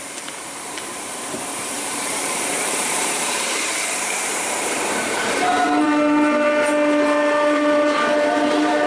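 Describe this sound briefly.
ICF electric multiple unit (EMU) local train sounding its horn.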